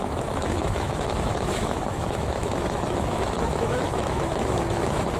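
Steady rain falling, with many individual raindrops ticking close by.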